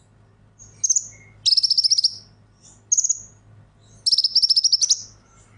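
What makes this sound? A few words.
sunbird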